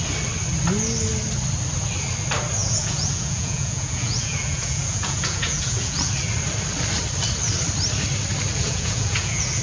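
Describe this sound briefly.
Outdoor ambience.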